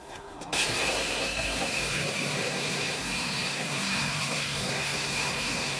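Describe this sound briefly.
Electric jigsaw crosscutting a 2x4 to length.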